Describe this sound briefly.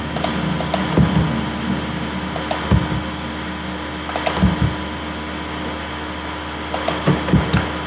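Computer mouse clicks, scattered and irregular and often in quick pairs, as sketch lines are selected, with a few soft low thumps on the desk and a faint steady electrical hum underneath.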